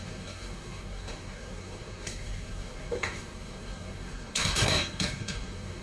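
Kitchen handling clatter: a light knock as a milk carton is set down on the counter, then a louder burst of clattering knocks like dishes or utensils being handled about four and a half seconds in. A faint steady low hum runs underneath.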